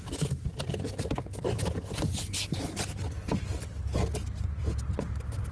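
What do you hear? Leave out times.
A cabin air filter being slid by hand into its plastic housing under the dashboard: irregular scraping and rustling with plastic clicks and knocks.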